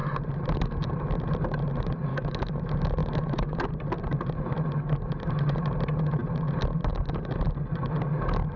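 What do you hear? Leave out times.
Fat bike riding over packed snow, heard through a camera mounted on the bike: a steady low drone of the wide tyres rolling, with constant small clicks and rattles.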